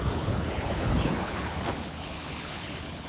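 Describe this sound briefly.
Gentle surf washing up on a sandy beach.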